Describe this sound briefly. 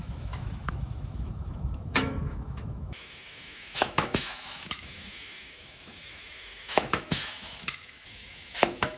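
A steady hiss with scattered sharp clicks and knocks, changing abruptly several times.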